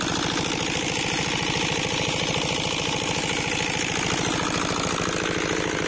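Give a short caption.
Small stationary engine running steadily, belt-driving a plunger-type high-pressure agricultural sprayer pump, with a fast, even mechanical pulsing.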